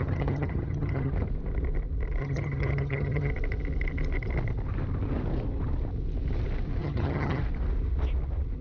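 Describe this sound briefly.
Dog scooter rolling fast over a gravel road: a steady rumble of tyres on gravel mixed with wind buffeting the camera microphone, with scattered small ticks. A thin high whine comes and goes.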